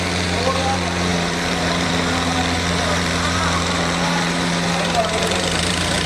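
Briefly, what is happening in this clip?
Diesel tractor engines pulling hard against each other in a tractor tug-of-war, a steady low drone. They are working at full load, with black smoke coming from the exhausts.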